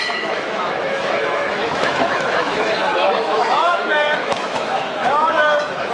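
Boxing ring bell struck once at the start, ringing on for about a second: the signal that the round begins. Spectators in the hall talk throughout, with a couple of shouts near the end.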